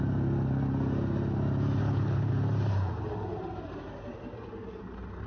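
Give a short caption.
Scania V8 diesel semi-tractor engine running hard under throttle as the truck spins donuts on dirt.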